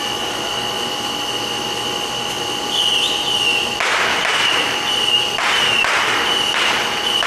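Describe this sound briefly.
Fireworks going off.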